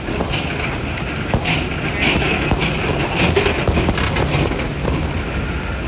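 Airport concourse ambience: a steady low hum and rumble with the rolling of suitcase wheels, broken by scattered sharp clicks.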